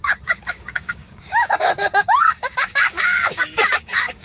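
A young child laughing hard: a quick run of short laughs, then longer high squeals of laughter that rise and fall.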